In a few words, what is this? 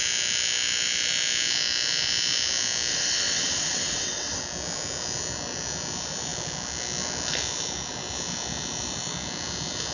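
welding arc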